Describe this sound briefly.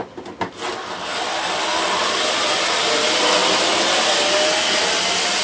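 Clicks and knocks of a long extension bit being fitted and seated.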